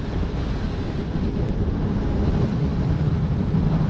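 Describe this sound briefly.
Heavy, steady rush of wind buffeting a GoPro MAX's microphones as a wingsuit flies at speed.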